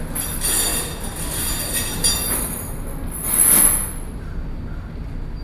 Linkou Chang Gung Memorial Hospital, Guishan Dist. - in the Hospital
in the Hospital
Sony PCM D50+ Soundman OKM II